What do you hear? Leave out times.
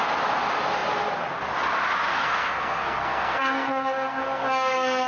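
Lorries and cars passing one after another on a dual carriageway.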